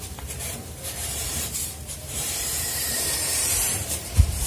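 Tailor's chalk scratching across a newspaper paper pattern as a line is drawn, with faint rustling of the paper. A short soft thump near the end.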